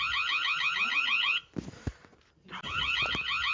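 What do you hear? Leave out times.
Indoor doorbell ringing over and over.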